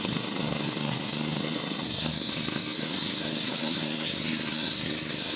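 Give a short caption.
1967 Wheel Horse Lawn Ranger's 6 HP Tecumseh single-cylinder engine running steadily.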